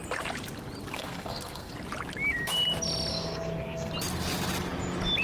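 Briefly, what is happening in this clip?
Birds chirping in short repeated calls over water lapping at the shore, with a few sharp clicks and knocks.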